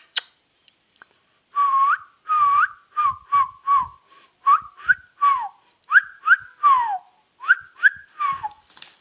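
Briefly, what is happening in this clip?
Indian ringneck parakeet whistling in several bursts of quick whistled notes, many falling in pitch, with sharp clicks between the phrases.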